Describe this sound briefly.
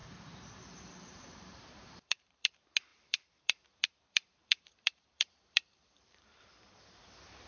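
Flint being struck with a C-shaped carbon-steel fire striker.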